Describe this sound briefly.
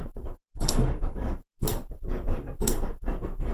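Computer mouse clicking: a string of light clicks at an irregular pace, often two close together.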